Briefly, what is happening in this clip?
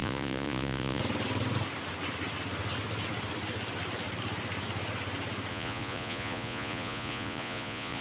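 Heavy rain pouring down, a dense steady hiss of rain on the street and the roof overhead.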